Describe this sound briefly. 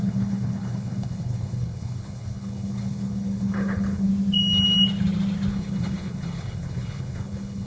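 A 1988 Otis Series 1 hydraulic elevator starts up and rises.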